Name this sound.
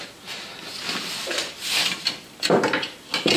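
window frame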